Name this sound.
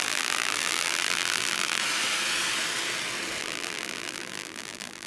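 firework fountain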